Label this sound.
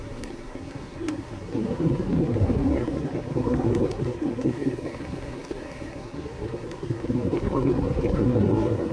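scuba bubbles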